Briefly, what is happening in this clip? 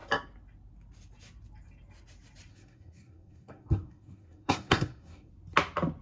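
Knife slicing a tomato on a cutting board.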